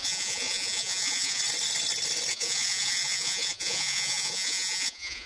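Electric angle grinder grinding the edge of a steel axe head to sharpen it: a loud, high grinding with two very brief breaks, cutting off about five seconds in and winding down.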